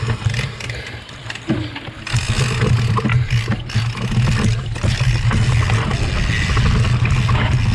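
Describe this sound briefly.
Mountain bike ridden over a rough off-road trail.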